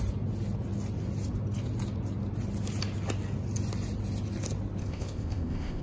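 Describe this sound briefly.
Disposable examination gloves being pulled onto the hands, giving soft rustles and small scattered crinkles and snaps.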